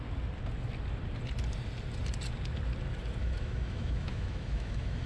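Steady low rumble of outdoor background noise, with a few faint light clicks about two seconds in.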